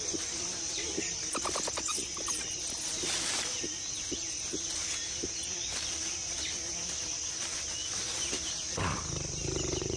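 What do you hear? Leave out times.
Tropical rainforest ambience: a steady high-pitched insect drone.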